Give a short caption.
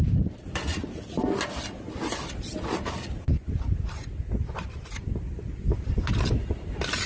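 Small knife cutting onions and tomatoes on a stainless steel plate, the blade tapping the metal now and then in short scattered clicks.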